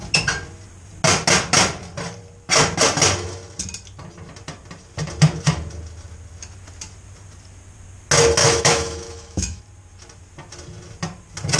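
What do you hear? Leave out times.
Metal tools and boiler parts clinking and clattering as they are handled and set down, in irregular groups of quick knocks, over a low steady hum.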